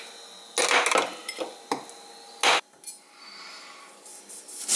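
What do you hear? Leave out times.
Irregular kitchen clatter on a countertop: knocks, taps and scrapes as a plastic blender cup and a glass dish are handled, and the clacks of a hand-held lime squeezer being worked.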